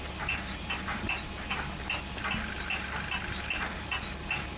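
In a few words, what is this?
ticking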